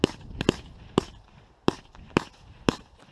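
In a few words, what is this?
fireworks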